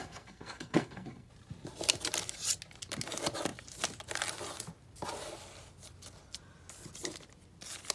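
Foil wrappers of Upper Deck hockey card packs crinkling and rustling in short, irregular crackles as the packs are handled and stacked on a table.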